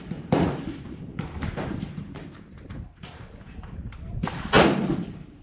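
Rifle shots on a shooting range: two loud, sharp reports about five seconds apart, the first at the very start and the second about four and a half seconds in, with smaller reports between them. Wind rumbles on the microphone underneath.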